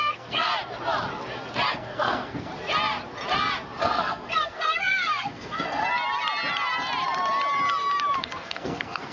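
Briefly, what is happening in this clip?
A crowd of voices shouting and cheering in quick repeated bursts.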